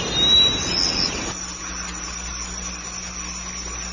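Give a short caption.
Insects chirring in a steady, rapid, high-pitched pulse, cricket-like.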